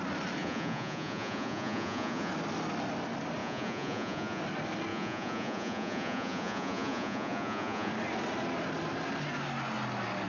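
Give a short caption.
Hobby stock race cars' V8 engines running hard in a pack on a short oval. Several engine notes overlap and fall in pitch a few times as the cars go by and back off for the turns.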